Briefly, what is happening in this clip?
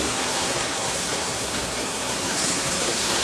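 Ocean surf.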